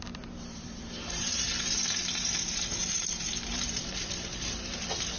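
Flour-coated chicken drumsticks frying in a skillet of hot oil: after a few light clicks, a loud sizzle and crackle starts about one and a half seconds in as the chicken goes into the oil and keeps going steadily.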